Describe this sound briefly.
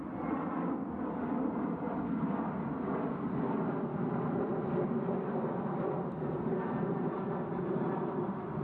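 Boeing 737-800's CFM56-7B turbofan engines climbing out after takeoff: a steady, loud jet roar with faint tones sliding slowly lower.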